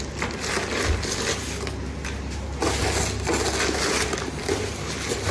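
Thin white plastic wrapping bag crinkling and crackling in irregular bursts as hands handle it and pull it open around a voltage stabilizer.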